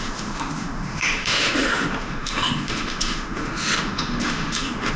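Close eating sounds: chewing, with scattered small clicks and clinks of cutlery and dishes and two sharper clicks a little over a second in.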